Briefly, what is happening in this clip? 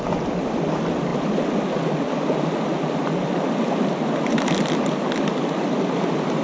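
River water flowing over rocks, a steady, even rush.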